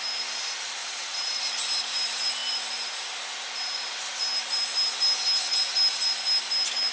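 Scale autonomous rally car running laps on a dirt oval: a steady whirring with a high whine that cuts in and out and a pulsing loudness in the second half.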